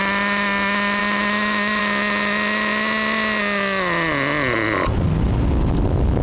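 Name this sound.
RC nitro engine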